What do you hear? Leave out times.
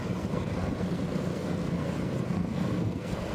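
Boeing B-17 Flying Fortress's Wright R-1820 Cyclone nine-cylinder radial engines running steadily on the ground with propellers turning: a continuous, even low rumble with a steady hum.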